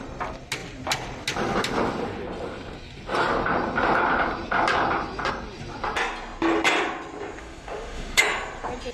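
Heavy steel channel sections being handled and set against a truck chassis rail: a series of separate sharp metal knocks and clanks, the loudest a little before the end.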